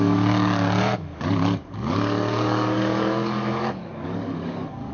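Monster truck engine revving hard at high rpm. The throttle comes off twice about a second in, then the revs climb steadily and ease off lower near the end.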